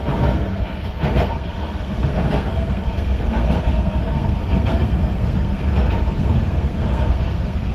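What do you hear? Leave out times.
A narrow-gauge (762 mm) electric train running, heard from inside its front cab: a steady low rumble of the wheels on the track, broken by scattered clicks as the wheels pass rail joints.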